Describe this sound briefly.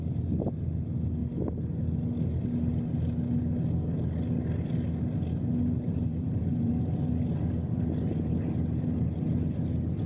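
Diesel freight train passing: the locomotives' engines give a steady low drone, with the rumble of a long string of container wagons rolling along the track.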